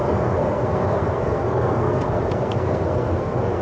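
Steady low outdoor background rumble, with a few faint ticks about halfway through.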